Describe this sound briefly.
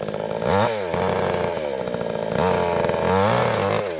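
Oxford OXSW5800 two-stroke gasoline chainsaw cutting through a small tree trunk, the engine revving up and down in quick throttle pulses as it bites into the wood.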